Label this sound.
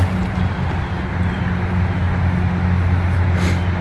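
dog swimming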